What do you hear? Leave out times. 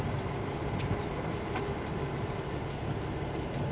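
Semi truck's diesel engine idling steadily, heard from inside the cab while the truck waits at a stop sign.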